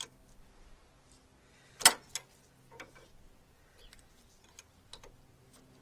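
Scattered metallic clicks and ticks from a spanner working the bleed nipple of a Ford Transit Mk7 rear brake caliper while the brakes are bled, with one sharp, louder click about two seconds in. A faint steady low hum sits underneath.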